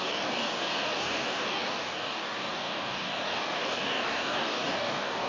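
Small waves washing up on a sandy beach, a steady hiss of surf at the shoreline.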